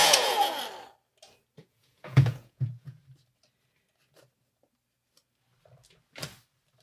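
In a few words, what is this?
hair dryer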